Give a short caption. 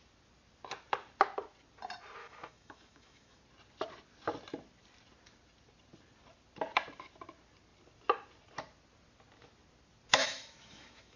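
A series of irregular metal clicks and knocks as locking C-clamps are handled, set and snapped shut on a wooden press board clamping a glued leather belt joint.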